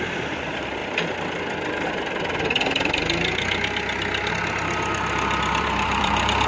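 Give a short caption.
TAFE 5900 tractor's diesel engine running under load as the tractor churns through soft paddy mud, its pitch rising and falling several times as the throttle and load change.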